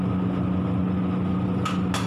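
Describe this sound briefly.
A steady machine hum, with a ladle knocking and scraping against a large metal cooking pot several times in small groups as a boiling curry is stirred.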